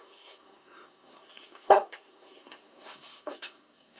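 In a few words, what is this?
angle grinder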